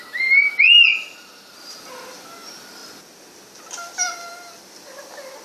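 Cat vocalising: a quick run of high chirps that fall and rise in pitch, the loudest a little after half a second in, then a short meow about three and a half seconds in and softer, lower meows near the end.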